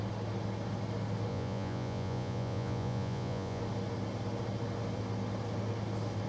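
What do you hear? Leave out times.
Cabin noise of a Boeing 767-300 taxiing with its engines at idle: a steady rushing noise over a constant low hum.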